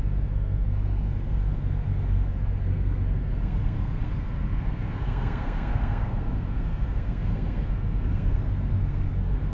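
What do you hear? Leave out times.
Car running along a road, heard from inside the cabin.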